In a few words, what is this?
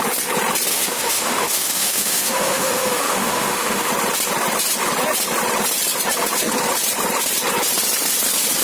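tiller engine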